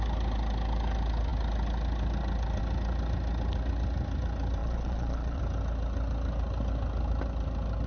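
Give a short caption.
Massey Ferguson 165 tractor's four-cylinder engine running steadily under load while pulling a reversible plough through the soil.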